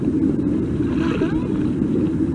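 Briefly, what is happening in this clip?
Steady low rumble of motorboats on a busy lake.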